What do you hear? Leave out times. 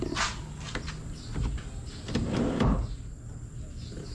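A couple of sharp knocks.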